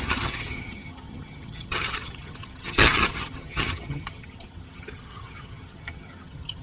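Van's engine idling, heard from inside the cab as a steady low rumble, with a few short rustling sounds near the start and about 1.5, 2.5 and 3.5 seconds in.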